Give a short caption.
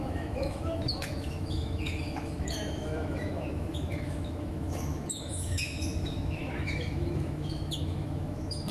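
Badminton play on a wooden sports-hall floor.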